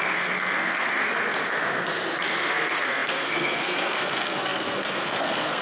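Table tennis balls ticking sharply off bats and tables, many clicks at irregular spacing, over a steady noisy background.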